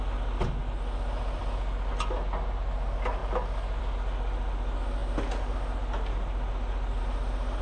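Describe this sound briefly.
Steady road and engine rumble inside a moving vehicle, heaviest in the deep low end, with a few brief clicks and a couple of faint high chirps.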